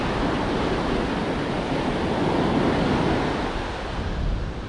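Ocean surf breaking and washing up a sandy beach, a steady rush of noise, with wind rumbling on the microphone.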